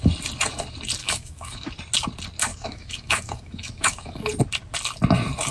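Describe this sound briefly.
A person chewing a mouthful of food with lips closed, close to the microphone.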